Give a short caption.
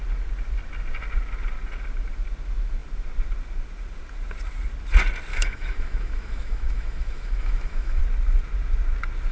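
Wind buffeting the onboard microphone of a land yacht sailing across hard beach sand, with a steady higher whine under the rumble.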